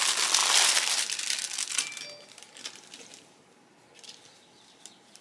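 A clear plastic bag crinkles loudly as a folded towel is pulled out of it. The rustling dies away about two seconds in, leaving only a few faint taps.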